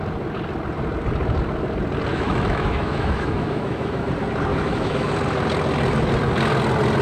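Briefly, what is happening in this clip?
Class 37 diesel locomotive with an English Electric V12 engine approaching and passing.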